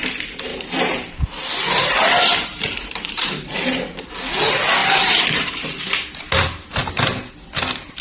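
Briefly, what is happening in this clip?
Small plastic toy trains handled and pushed along a tabletop: irregular clicks and scrapes.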